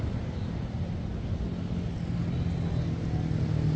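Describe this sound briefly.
Steady low hum of road traffic passing along a street.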